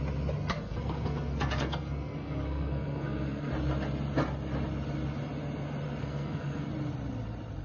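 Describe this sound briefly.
Sany SY75C excavator's diesel engine running steadily, its pitch shifting a few times, with a few short metallic clanks.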